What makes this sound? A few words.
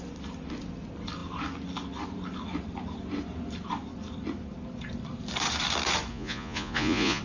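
ice eating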